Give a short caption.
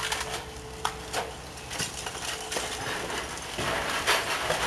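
Hydraulic excavator demolishing a building wall: repeated cracking and crashing of breaking wall material and falling debris.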